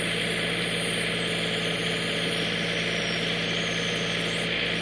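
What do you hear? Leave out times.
John Deere 3032E compact tractor's three-cylinder diesel engine running steadily at an even speed.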